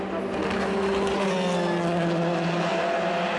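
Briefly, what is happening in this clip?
DTM race cars' V8 engines going by at racing speed, one after another, the pitch falling as each car passes, with steadier engine notes held between the passes.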